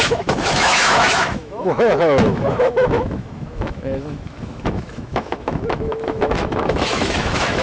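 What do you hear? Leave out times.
Fireworks going off at close range: loud bursts of bangs and crackle come again and again. Between the bursts, people whoop and cheer.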